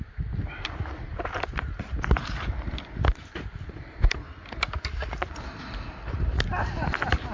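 Footsteps moving through woodland undergrowth, with irregular sharp snaps and knocks; the loudest comes a little under two and a half seconds in.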